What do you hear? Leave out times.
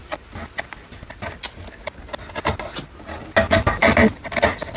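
Bench chisel paring a rebate in hardwood by hand: a steady run of short slicing, scraping strokes.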